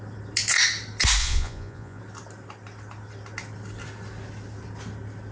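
A 330 ml aluminium ring-pull can of lager being opened: two clicks as the tab is lifted, then a sharp crack and a brief hiss of escaping gas about a second in.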